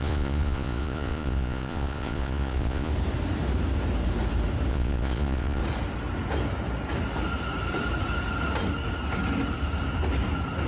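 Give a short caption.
A New York City Subway J train arriving along an elevated steel line and pulling into the station.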